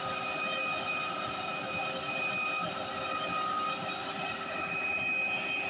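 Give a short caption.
Truck-mounted concrete boom pump running: a steady mechanical drone with a high whine over it that fades in and out.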